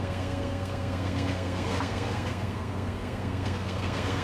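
A steady low mechanical drone, like heavy machinery running, with a few faint clicks.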